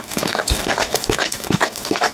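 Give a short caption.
Pit bull licking and smacking its mouth on sticky peanut butter close to the microphone.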